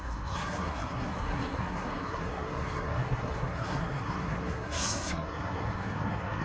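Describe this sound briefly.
Steady low outdoor rumble.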